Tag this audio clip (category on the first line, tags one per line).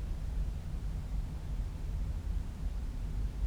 Soundscapes > Nature
phenological-recording
raspberry-pi
weather-data
soundscape
natural-soundscape
modified-soundscape
Dendrophone
alice-holt-forest
field-recording
sound-installation
data-to-sound
nature
artistic-intervention